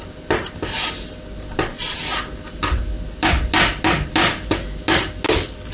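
Kitchen knife chopping on a plastic cutting board: peeled hard-boiled eggs being diced, then green onions being sliced near the end. A few scattered taps at first, then a steady chop about three times a second from about three seconds in.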